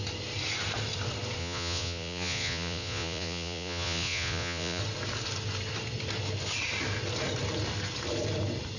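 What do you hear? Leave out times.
Wooden spatula stirring peanuts and sugar in a metal pan on a gas stove.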